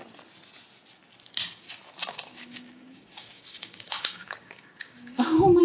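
The orange faceted wrapper of a blind-pack toy figure being torn open by hand: a string of short crinkles and rips.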